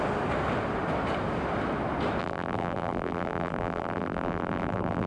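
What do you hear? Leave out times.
E-series metro train running past on surface track, wheels rolling on the rails with a steady tone over the noise.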